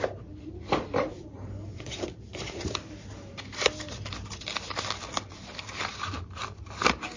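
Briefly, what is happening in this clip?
Handling and tearing open a small cardboard product box: scattered rustles, short paper tears and small clicks as a battery is slid out of the packaging.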